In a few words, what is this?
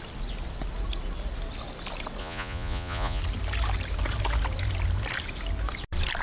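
water splashing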